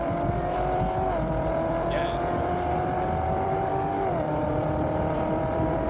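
Chevrolet Corvette C7 Z06's supercharged V8 accelerating, its pitch climbing steadily and dropping sharply at two upshifts, about one and a half and four and a half seconds in. Heavy wind and road noise on the outside microphone.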